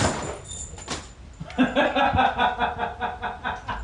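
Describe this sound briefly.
A roller blind pulled down with a quick whirring swish and a click.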